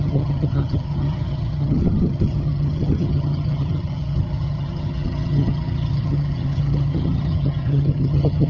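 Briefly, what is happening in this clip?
Diesel engine of a telehandler idling steadily with a low hum, with uneven low rumbling surges over it.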